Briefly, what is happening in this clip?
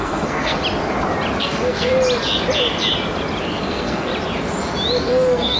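Park ambience.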